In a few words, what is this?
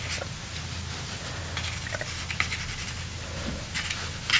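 pencil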